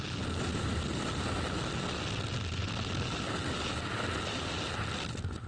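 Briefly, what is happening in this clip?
Freefall wind rushing past a skydiver's body-mounted camera: a loud, steady rush of air.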